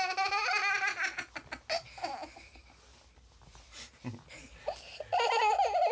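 Children laughing and squealing in high, wavering bursts: a long burst at the start, a quieter stretch, then another loud burst near the end.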